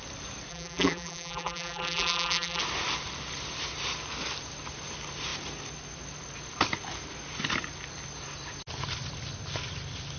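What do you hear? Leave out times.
Steady high-pitched insect chirring that goes on without a break.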